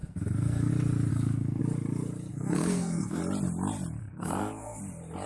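Motorcycle engine running steadily, then revved up and down in several rises and falls of pitch from about two and a half seconds in.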